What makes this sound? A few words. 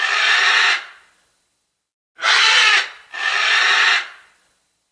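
bird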